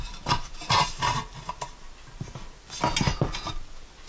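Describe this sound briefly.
Irregular metallic clicks, taps and short scrapes as a small steel hand tool is worked against the edge of a copper boiler shell and the copper sheet is handled.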